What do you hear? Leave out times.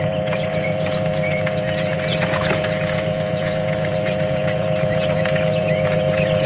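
Newly hatched quail chicks peeping in short, high chirps over a steady low mechanical hum.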